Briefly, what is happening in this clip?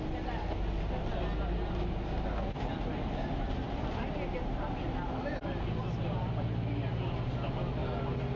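Engine hum and road noise of a moving bus heard from inside the cabin.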